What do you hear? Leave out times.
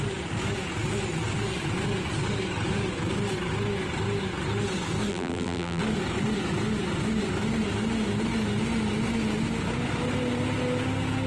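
Mobile hydra crane's diesel engine running under load while it lifts.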